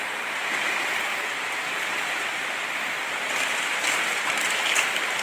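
Steady rushing of river water. A few faint clicks are heard about three and a half to five seconds in, the sharpest near five seconds.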